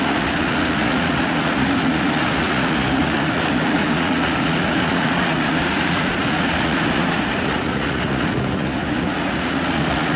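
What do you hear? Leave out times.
Freight train of covered grain hopper wagons rolling past: a steady rumble and clatter of wheels on the rails.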